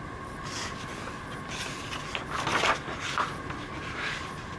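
Pages of a thin children's picture book being turned by hand: a few soft paper rustles, with a couple of light, sharper taps in the middle.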